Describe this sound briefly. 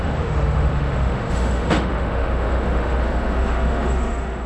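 Road traffic: motor vehicles running and passing with a low engine drone under road noise. The sound changes abruptly a few times.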